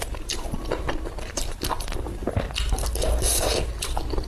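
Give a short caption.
Close-up mouth sounds of a person eating thick, saucy Xinjiang-style stir-fried rice noodles: wet slurping of noodles into the mouth and steady chewing.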